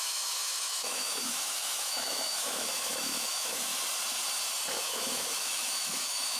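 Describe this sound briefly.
Corded electric drill with a round paddle mixer running steadily, stirring a barrel of liquid sulfur mixture into a swirl: an even motor whine and hiss.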